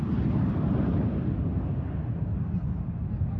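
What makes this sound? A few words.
fighter jet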